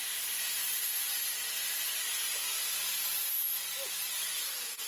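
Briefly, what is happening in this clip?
Hand-held grinder running steadily with a hissing sound, feathering and thinning the sides of a notched chassis tube.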